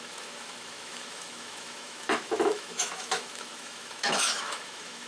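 Fried rice and vegetables sizzling steadily in a stainless steel skillet. From about two seconds in, a metal utensil scrapes and clinks against the pan several times as the rice is tossed to work the soy sauce through.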